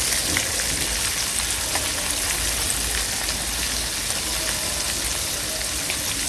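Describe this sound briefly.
Banga Mary fish frying in cooking oil in a pot.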